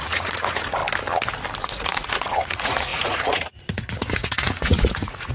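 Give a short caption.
A car tyre rolling over and crushing objects on asphalt.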